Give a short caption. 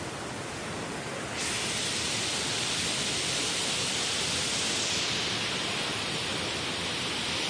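Waterfall rushing, a steady loud wash of falling water.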